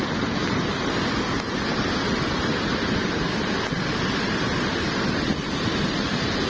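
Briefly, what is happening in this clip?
Semeru lahar, a torrent of volcanic mud and boulders, rushing past in a steady roar.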